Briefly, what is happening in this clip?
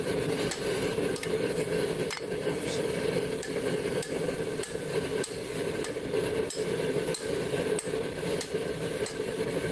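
A hand hammer strikes red-hot leaf-spring steel on a round steel post anvil in a steady run of blows as the axe head is forged. A continuous mechanical drone runs underneath.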